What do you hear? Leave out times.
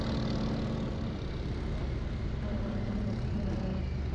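Side-by-side UTV's engine running on the move at trail speed, heard from the driver's seat with a steady rush of wind and tyre noise.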